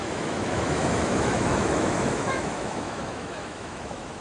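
Sea surf breaking on the shore: a rushing wash of waves that swells to its loudest about two seconds in and then ebbs away.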